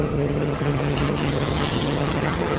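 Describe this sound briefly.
Go-kart engine running continuously under load, its pitch rising and falling repeatedly as the kart speeds up and slows.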